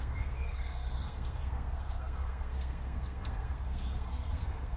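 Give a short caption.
Many short, high bird chirps and calls scattered through, over a steady low rumble.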